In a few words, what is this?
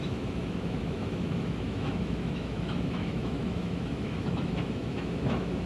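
heavy machinery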